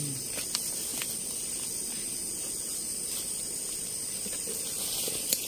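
Steady high hiss of a tropical forest insect chorus, with a constant high whine over it. A few light clicks come through, about half a second in and again near the end.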